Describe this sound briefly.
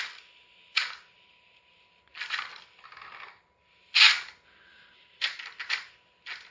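Small electric gear motor of a battery-powered toy car running in short stop-and-go spurts as it keeps its distance from the car ahead.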